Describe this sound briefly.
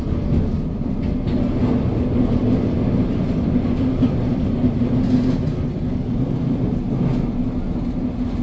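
Historic wood-bodied electric tram running on its rails, heard from inside the car: a steady low rumble with a constant hum, and a few short clicks and knocks from the running gear now and then.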